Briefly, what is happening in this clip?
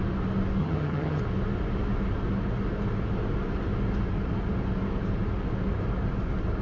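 Daihatsu Mira e:S three-cylinder kei car being driven along a road: a steady engine and tyre rumble.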